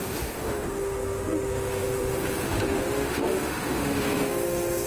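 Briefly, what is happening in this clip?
Hydraulic orange-peel grapple of a scrap material handler loading steel turnings into a steel truck bed. A steady machine whine that shifts slightly in pitch runs under metallic clinks and knocks from the swarf and grapple.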